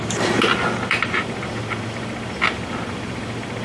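A few faint, short clicks and ticks of handling as gloved hands turn a small fan motor's stator and windings with the thermal overload's leads. There is one click about half a second in, two close together about a second in, and one more near three seconds, with near silence between them.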